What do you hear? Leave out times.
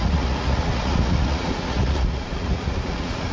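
Strong storm wind buffeting the microphone.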